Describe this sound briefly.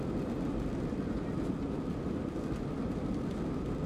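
Airbus A320's jet engines at takeoff power, heard from a window seat inside the cabin during the takeoff run and climb-out: a loud, steady rush of noise with a deep rumble and a faint steady hum.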